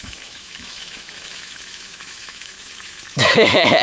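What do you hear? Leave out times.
Burger patties of minced meat sizzling in hot sunflower oil in a frying pan.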